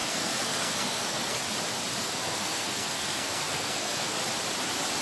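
Muddy floodwater from an overflowing river rushing steadily and turbulently through a street.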